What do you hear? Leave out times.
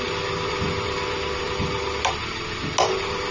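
A ceiling fan's motor humming on a rotary step regulator as the knob is clicked through its speed steps: seven sharp clicks, and at several of them the hum shifts as the fan's speed changes.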